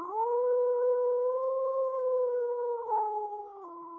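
A wolf's howl: one long call that rises quickly at the start, holds steady, then slides down and drops a step near the end.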